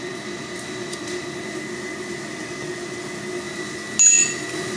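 A single sharp metallic clink with a brief high ring about four seconds in, a steel tool knocking against metal. Under it is the steady hum of the lit forge.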